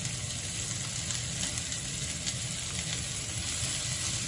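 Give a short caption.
Sliced onions sizzling steadily in hot olive oil in a frying pan.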